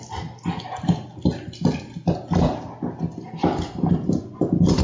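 Central Asian Shepherd puppy gnawing on a chew, with irregular crunching bites about two a second; the loudest bite comes near the end.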